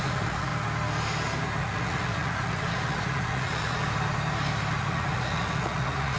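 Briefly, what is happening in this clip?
Hummer H2's V8 engine running at low revs as the truck crawls over an off-camber sandy trail.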